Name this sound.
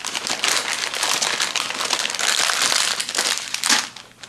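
packaging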